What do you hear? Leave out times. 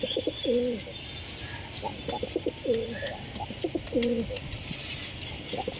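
Domestic pigeon cooing over and over.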